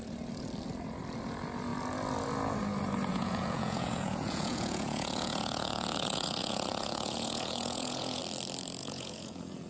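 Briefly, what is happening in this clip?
Several small racing-kart engines running hard around a dirt oval.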